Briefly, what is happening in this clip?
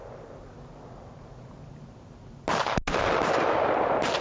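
Firecracker bangs.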